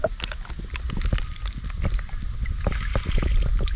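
Muffled underwater rumble with scattered knocks and clicks as a landing net is swept through shallow seawater over rocks and weed. Near the end the net is lifted out, and water splashes and drains from its mesh.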